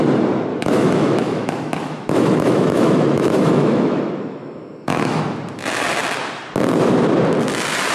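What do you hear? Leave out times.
216-shot fan-pattern firework compound cake (Signature Show) firing in dense rapid volleys of shots and bursts.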